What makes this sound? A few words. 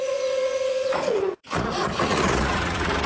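tractor engine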